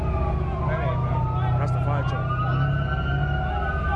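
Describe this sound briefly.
Loud muscle-car engines rumbling.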